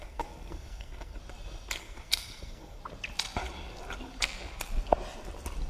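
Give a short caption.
A person chewing and biting a mouthful of food close to the microphone, with irregular wet mouth clicks and smacks.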